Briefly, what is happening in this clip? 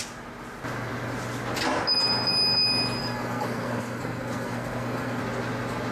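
Ceramic pie weights rattling and clinking against each other under baking paper in a tart tin.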